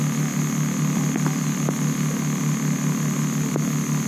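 Steady low hum that pulses several times a second, with a faint hiss and three short light clicks.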